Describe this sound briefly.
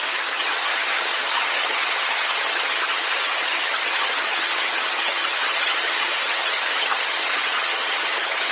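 Forest stream and small waterfall: a steady rush of water babbling and falling over rocks, unchanging throughout.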